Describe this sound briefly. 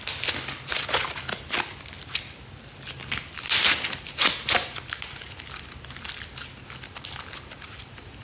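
Slime squeezed by hand out of plastic piping bags.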